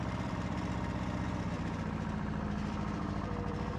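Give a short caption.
Small tractor engine running steadily.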